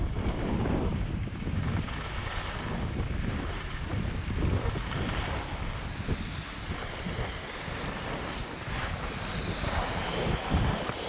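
Wind buffeting the microphone during a downhill ski run, a gusty low rumble over the steady hiss and scrape of skis on groomed snow. A faint wavering high whistle joins in the last few seconds.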